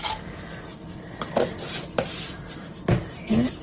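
Metal spoon clinking against a small glass jar and a plastic dye tub as dye powder is spooned out: a few separate sharp taps, the loudest about three seconds in.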